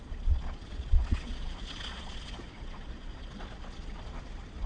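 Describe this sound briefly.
Buckets of river water being scooped and thrown over an elephant: uneven splashing and sloshing.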